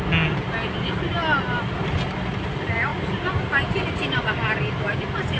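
Steady low road rumble inside a moving car's cabin, with people talking over it.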